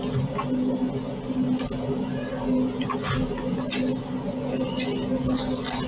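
Small cardboard parcel being handled: scattered taps, scrapes and rustles of cardboard, over a steady low hum.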